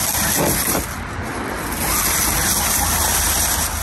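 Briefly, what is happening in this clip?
1:10 scale RC crawler's brushed electric motor and gear drivetrain whining as it drives over rough ground, with knocks and scrapes from the chassis and tyres.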